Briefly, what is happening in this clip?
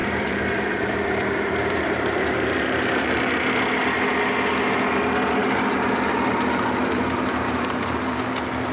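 Lionel O-gauge model train, a diesel locomotive pulling tank cars, running on three-rail track.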